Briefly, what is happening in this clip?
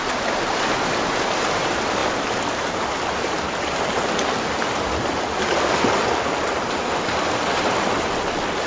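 Small sea waves washing in among rocks and onto a sandy shore.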